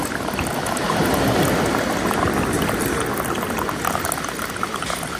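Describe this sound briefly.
Drink poured in a thin stream from a steel vacuum flask into a mug, trickling.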